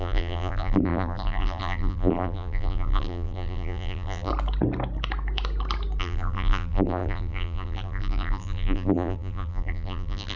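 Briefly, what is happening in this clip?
Wet slurping and gulping as a yellow jelly drink is drunk from a glass.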